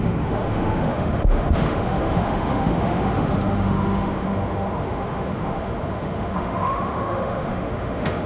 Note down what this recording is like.
Old city and east Jerusalem from rooftop restaurant of Notre Dame center at sunset.